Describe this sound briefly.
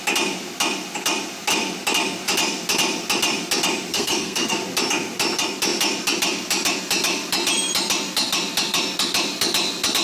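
Hammer blows on the steel wheel hub of a truck, driving at a bearing cone that is stuck and will not come out while the hub is heated by a gas torch.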